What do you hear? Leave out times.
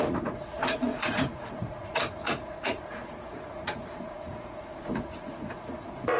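A dozen or so sharp knocks and clunks as the clamped wooden tabletop is handled.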